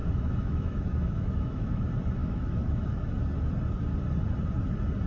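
Diesel truck engine idling: a steady low rumble.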